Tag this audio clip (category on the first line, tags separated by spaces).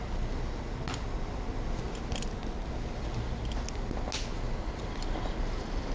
Sound effects > Human sounds and actions
atmophere recording field